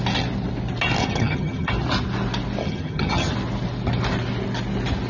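A spatula stirring and turning cooked biryani rice in a large metal pot, with irregular scrapes and knocks against the pot's side, the sharpest about one and two seconds in, over a faint steady hum.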